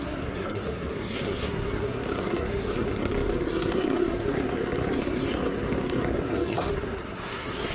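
Small birds chirping with short, quick sweeping notes about once a second, over a steady vehicle engine hum that grows a little and then fades near the end. A single sharp click comes about six and a half seconds in.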